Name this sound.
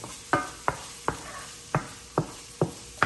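frying pan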